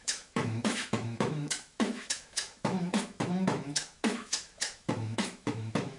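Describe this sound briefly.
A beatboxer performing a steady beat of kick, snare and hi-hat mouth sounds while humming through his nose at the same time, the hum stepping between pitches like a tune and filling the gaps between the drum hits.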